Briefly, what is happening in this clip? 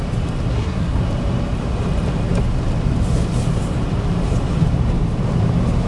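Vauxhall Agila's engine and tyre noise heard from inside the cabin as the car drives slowly along a town street, a steady low rumble.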